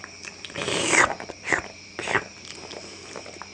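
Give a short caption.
Close-up ASMR mouth sounds: a quick, irregular run of wet clicks and smacks.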